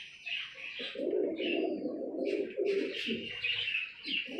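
Domestic pigeons cooing in a loft, a run of low coos starting about a second in, with higher chirps over them.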